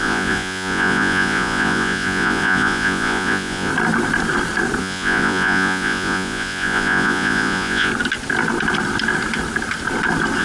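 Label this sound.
pedal boat drive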